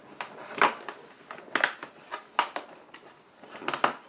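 Cardboard and paper packaging rustling and crinkling in short bursts as a door of a cardboard advent calendar is opened and the small boxed item inside is taken out.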